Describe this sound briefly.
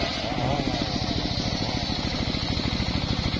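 Homemade circular sawmill's engine running steadily with rapid, even firing pulses.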